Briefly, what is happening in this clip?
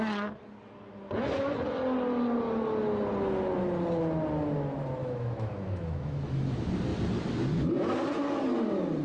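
Ferrari 599's V12 accelerating hard.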